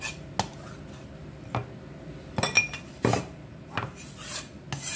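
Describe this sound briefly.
A steel cleaver knocking and scraping on a wooden cutting board as it gathers up chopped green onion: irregular sharp taps.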